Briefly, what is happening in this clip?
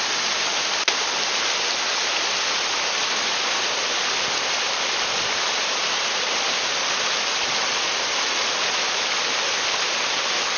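Rocky creek rushing and splashing over boulders in small rapids: a steady, even rush of whitewater.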